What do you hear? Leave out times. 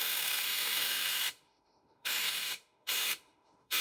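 Cordless drill/driver driving screws into a wooden frame.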